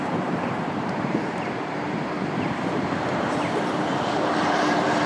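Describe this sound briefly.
City road traffic: a steady hiss of cars.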